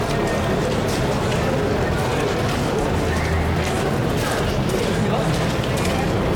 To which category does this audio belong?
Soundscapes > Urban